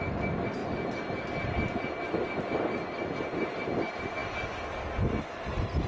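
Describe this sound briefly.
Class 66 diesel locomotive's EMD two-stroke engine running steadily as it slowly hauls a train of hopper wagons, with several brief hisses along the way.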